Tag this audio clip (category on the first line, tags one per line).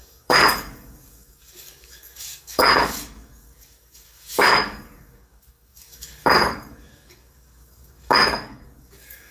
Sound effects > Natural elements and explosions
brick
drop
foley
Phone-recording